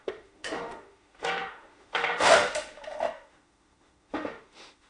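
Flathead screwdriver prying the case off a Baratza Virtuoso coffee grinder: sharp clicks as the case is levered free, then scraping and rattling of the case being worked loose and lifted off, loudest about two seconds in, with a couple more knocks near the end.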